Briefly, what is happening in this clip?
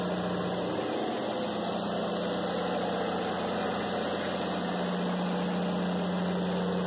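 Caterpillar 3406 inline-six turbocharged diesel generator set running loud and steady at a governed 1800 rpm, carrying a heavy load from a load bank, with a strong, even low hum.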